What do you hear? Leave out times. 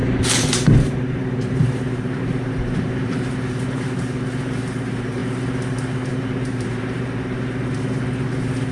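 A steady low electrical hum under scattered light knocks and rustles as cats pounce and land on a hard floor and bat at dangled palm fronds.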